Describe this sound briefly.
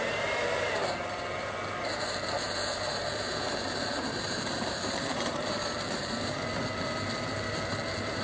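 Countertop blender motor starting abruptly and running at high speed, blending ice cubes and fruit chunks into a smoothie.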